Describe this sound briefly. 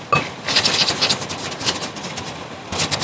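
Sesame seeds sprinkled by hand, pattering faintly onto dough rolls and parchment paper on a baking tray in three short spells.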